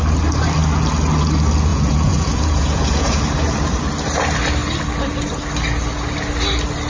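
Water spraying from the slip and slide's sprinkler jets onto the wet plastic mat, a steady hiss with a low rumble underneath.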